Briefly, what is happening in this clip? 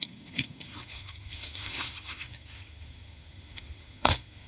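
Small steel parts of a paper hole punch being handled with gloved hands: scattered light metallic clinks, taps and rustles.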